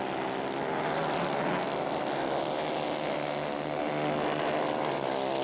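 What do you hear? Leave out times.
Several 150 cc racing kart engines revving hard and easing off as they lap. Their overlapping whines rise and fall in pitch.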